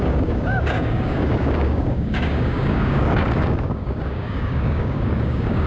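Wind rushing over the microphone and the rumble of the train's wheels on the steel track of a Rocky Mountain Construction hybrid roller coaster, recorded from the front seat, with a few sharp clacks.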